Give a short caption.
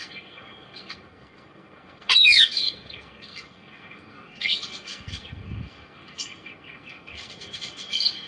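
Pet cockatiels calling on and off: scattered chirps and short calls, with three loud, shrill calls spread through.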